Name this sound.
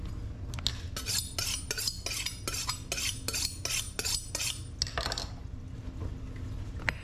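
kitchen knife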